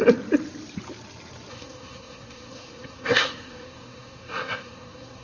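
Water splashing in short bursts: a loud one at the very start, a strong one about three seconds in and a smaller one a second later.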